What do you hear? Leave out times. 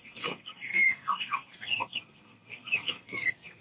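A flock of Vanaraja chickens calling, a dense, unbroken stream of short high clucks and peeps. A few sharp knocks come through.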